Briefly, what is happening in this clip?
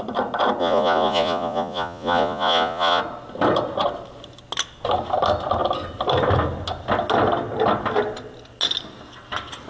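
Furnace squirrel-cage blower wheel being worked out of its sheet-metal blower housing: irregular metallic clicks, clanks and scraping.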